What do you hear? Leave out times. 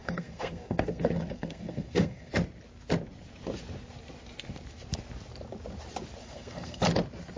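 Irregular clicks and knocks of hard plastic being handled as the SMART Board pen tray is slid back into place and fiddled with, over a faint steady low hum.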